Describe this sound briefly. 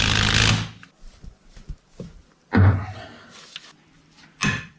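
Cordless drill-driver with a socket extension spinning out a bolt.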